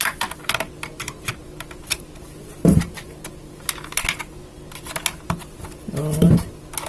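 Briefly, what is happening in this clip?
Irregular clicks, taps and snaps of plastic as a knife blade pries open the clipped-together plastic housing of a Vitek VT-1201 steam iron, over a faint steady low hum.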